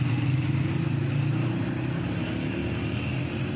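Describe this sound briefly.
Road traffic: a steady rumble of motor vehicles running past.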